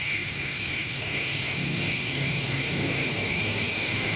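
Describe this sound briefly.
Strummer MT039 bicycle freehub ratcheting as the rear wheel spins freely: its rapid clicks run together into a steady, wasp-like buzz.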